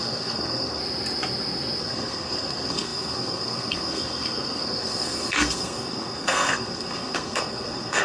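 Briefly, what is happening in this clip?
A steady high-pitched whine runs throughout.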